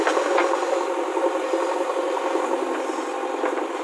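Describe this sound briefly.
JCB 3DX backhoe loader's diesel engine running steadily while the backhoe digs.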